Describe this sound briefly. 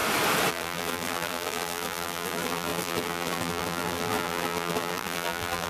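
Small ocean waves washing up a sandy beach.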